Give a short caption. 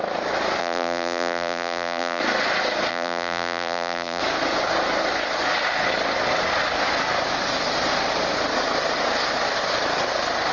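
Airbus EC135 helicopter's twin turbines and main rotor at lift-off power as it rises off the pad into a low hover. A loud, steady rotor noise with a thin high turbine whine over it.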